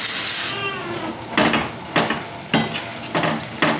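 Herbs frying in hot oil in an iron kadhai, with a loud high sizzle for the first moment. The sizzle then drops back, and a steel spoon stirs and scrapes through the pan about every half second.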